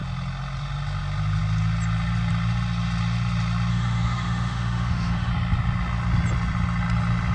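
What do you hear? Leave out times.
Farm tractor's diesel engine running steadily under load as it pulls a mounted seed drill.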